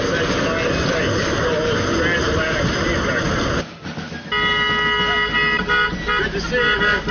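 Traffic noise and indistinct voices, then, after an abrupt cut about three and a half seconds in, a vehicle horn sounding several steady tones together, held for several seconds with a couple of short breaks.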